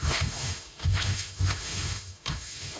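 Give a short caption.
Bread dough kneaded by hand on a countertop.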